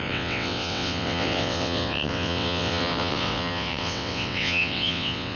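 Outdoor rural ambience: a steady background hiss with scattered short bird chirps and a few faint clicks.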